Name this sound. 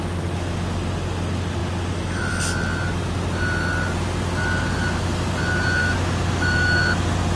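front-end loader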